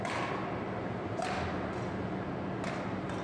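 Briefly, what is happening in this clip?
Badminton rackets hitting a shuttlecock during a rally: a string of sharp, short pings.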